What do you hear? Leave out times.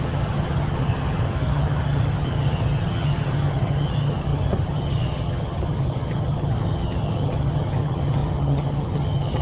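Steady outdoor insect chorus, a continuous high buzz, over a low steady rumble.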